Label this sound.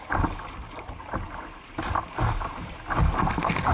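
river rapids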